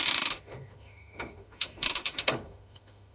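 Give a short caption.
Ratcheting spanner clicking in short bursts as it tightens the ball-joint nut of a track rod end on the rear suspension arm.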